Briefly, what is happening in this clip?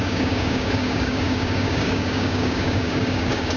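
Cab interior of a 060-DA (LDE2100) diesel-electric locomotive under way: its Sulzer diesel engine runs with a steady hum over the rumble of the wheels on the track.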